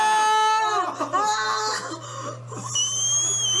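High-pitched screaming in disgust at a pimple being squeezed. A long held scream opens it, shorter cries follow, and a very high, thin shriek comes near the end.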